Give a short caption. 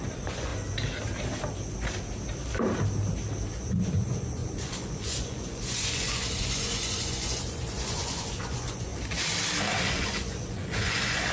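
Handling noises of a plastic bucket lid and a small plastic cup.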